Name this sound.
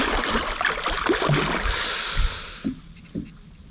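water splashing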